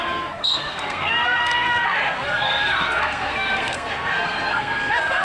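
Many overlapping voices of players and sideline spectators shouting and calling to one another, none of the words clear, with one longer held shout about a second in.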